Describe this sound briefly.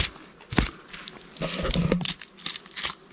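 Knife cutting the hide and meat along the back of a freshly shot red deer stag to take out the backstraps: a run of irregular sharp clicks and scrapes.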